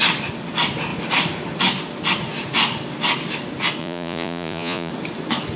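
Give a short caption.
Chihuahua begging, whining and wheezing in short bouts through the first part.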